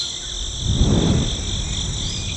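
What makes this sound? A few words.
birds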